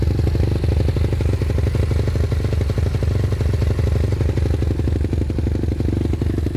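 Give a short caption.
Dream Pitbike 165cc single-cylinder engine running through its exhaust.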